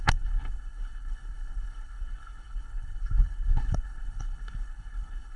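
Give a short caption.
Shallow river water running steadily over rocks around a wading angler's legs.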